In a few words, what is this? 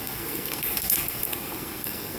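handling noise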